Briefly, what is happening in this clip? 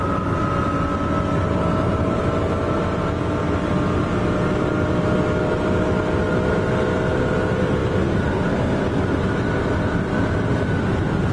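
Lamborghini Gallardo's V10, fitted with a Tubi exhaust, at full throttle, heard from inside the cabin: the engine note climbs through the gears, with four quick E-gear upshifts that come further and further apart.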